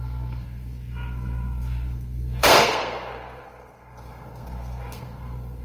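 A single gunshot from a Taurus 605 snub-nose .357 Magnum revolver, a sharp report a little under two and a half seconds in that echoes and dies away over about a second.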